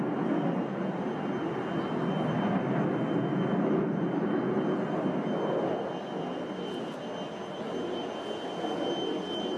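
Sukhoi Su-35 fighter's twin jet engines in display flight: a steady jet roar that eases slightly about six and a half seconds in and then builds again. A thin, steady high whine runs underneath.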